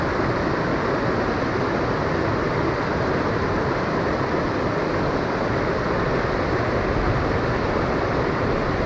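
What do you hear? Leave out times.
Steady rush of flowing creek water, with no distinct events.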